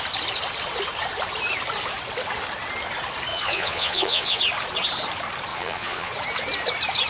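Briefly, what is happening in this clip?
Steady babbling of a running stream.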